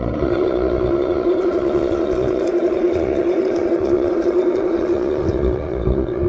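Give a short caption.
Heng Long RC King Tiger tank's simulated engine sound running steadily.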